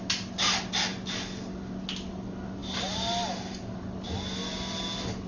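Power drill run briefly twice off to the side, a faint whir with a steady high whine, after a few light clicks.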